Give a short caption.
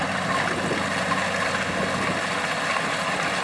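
Kubota DC-70 Plus rice combine harvester working under load as it cuts and threshes rice: a steady diesel engine drone under the rushing whir of its cutter and threshing machinery.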